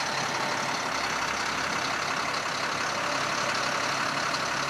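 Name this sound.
truck engine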